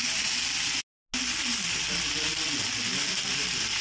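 Beef, bell peppers and onion sizzling steadily in a frying pan. The sound cuts out completely for a moment about half a second in.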